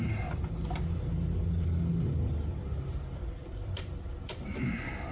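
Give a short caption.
Scattered sharp metallic clicks and clinks as a port fuel injector rail is worked loose and lifted out of the engine's intake, over a steady low hum.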